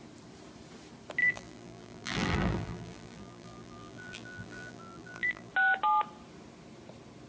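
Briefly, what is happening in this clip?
Panasonic cordless phone handset being redialed.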